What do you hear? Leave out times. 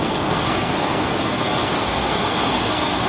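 Diamond DA-42 Twin Star's two propeller engines running steadily: a constant drone, even in level throughout, with a few held tones over a broad rushing noise.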